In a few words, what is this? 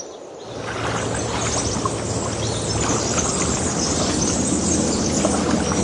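ambient noise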